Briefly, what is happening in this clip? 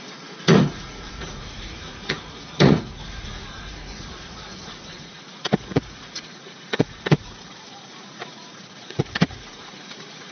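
Hammer striking a center punch against the Jeep Wrangler's hood to mark drill points through a paper template.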